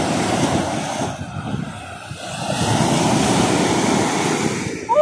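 Sea waves breaking and washing up the sand at the shoreline: a steady rushing that swells louder about halfway through. Near the end a short high-pitched cry rises and falls, and it is the loudest sound.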